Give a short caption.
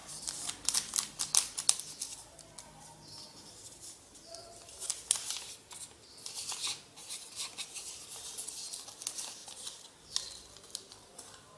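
A sheet of paper crackling and rustling as it is folded and creased by hand into an origami crane, in scattered clusters of crisp crinkles with quieter stretches between.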